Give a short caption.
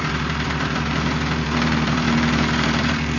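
An LS MT122 tractor's 22 hp diesel engine runs steadily, driving a 4-inch PTO wood chipper.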